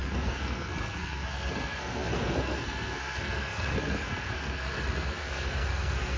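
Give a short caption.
Massey Ferguson diesel tractor engine working hard under load as it drags a weight-transfer pulling sled, running steadily.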